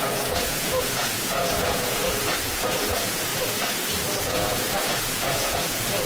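Loud, steady hiss of an overloaded microphone, with faint pitched fragments and faint ticks about twice a second beneath it.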